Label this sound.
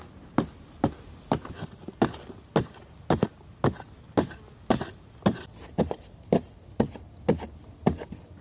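pole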